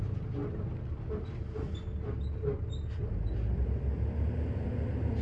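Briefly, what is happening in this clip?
Diesel engine of a Hyundai dump truck running as it drives over dirt and passes close by, with scattered knocks and rattles from the truck.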